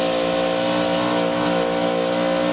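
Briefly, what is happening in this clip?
Small-block V8 of a square-body Chevrolet street-stock pickup running at full throttle while pulling a weight-transfer sled.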